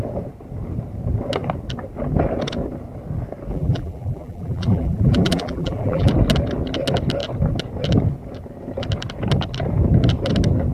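Mountain bike rolling fast down a rough dirt singletrack: a steady rumble of tyres and wind on the microphone, with clusters of sharp clicks and rattles from the bike jolting over bumps, thickest about halfway through and again near the end.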